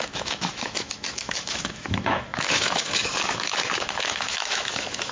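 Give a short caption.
Plastic packaging bag crinkling and rustling in the hands as a small electric retractable landing gear unit is unpacked.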